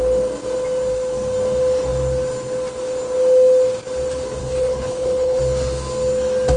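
A steady single-pitch whine holds on without a break. A low rumble comes and goes underneath it, and one sharp click sounds near the end.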